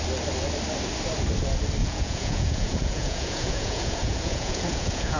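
Heavy rain pouring down in a steady hiss. From about one and a half seconds in, wind gusts buffet the microphone with a low rumble.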